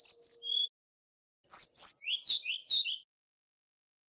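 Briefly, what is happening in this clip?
Male brown-chested jungle flycatcher singing.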